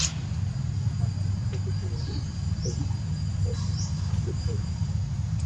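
Short, high-pitched animal chirps, a few scattered through, with one louder sweeping call less than half a second in, over a steady low rumble.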